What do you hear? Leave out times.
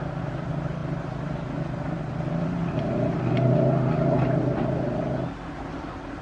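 An engine running steadily.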